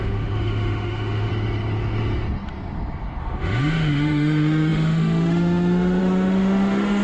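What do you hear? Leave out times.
Mercedes OM606 3.0 straight-six turbo diesel heard from inside a Land Rover Defender's cab as it drives and accelerates.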